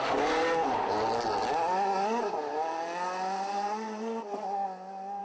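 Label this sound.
rally car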